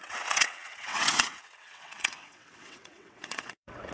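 Slalom skis scraping across hard snow as the skier carves turns, in two loud hissy swells in the first second and a half, followed by a few short sharp clicks. The sound cuts out for a moment near the end.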